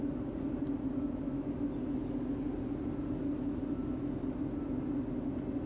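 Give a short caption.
Diesel engine of a John Deere 853 tracked feller buncher running at a steady speed, a constant low drone heard from its cab, with a couple of faint clicks.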